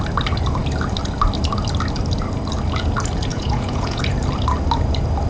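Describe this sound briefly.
Water trickling and dripping.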